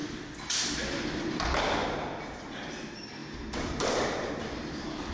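Swishes and thuds from a kung fu facão routine: blades swung hard through the air and feet stamping on the floor. Three sharp ones stand out, about half a second in, about one and a half seconds in and about three and a half seconds in, each trailing off quickly.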